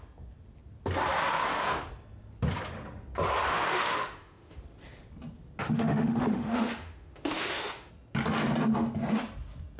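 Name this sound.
trowel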